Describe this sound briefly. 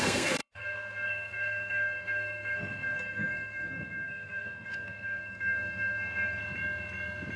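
A CN freight train led by a GE ES44DC diesel locomotive approaches and sounds its multi-note air horn in several blasts, the first two long and the later ones shorter.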